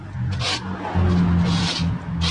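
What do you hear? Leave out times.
A rake being dragged through cut grass clippings.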